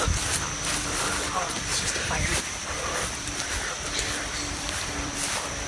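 Footsteps on grass with the handling rustle of a handheld camera as its holder walks, irregular soft thumps, with faint voices in the background.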